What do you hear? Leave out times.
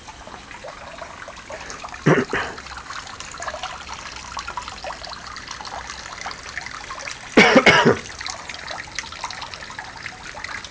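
Steady trickle of filtered water from a small pond pump falling back into a garden pond. Four loud brief noises break in.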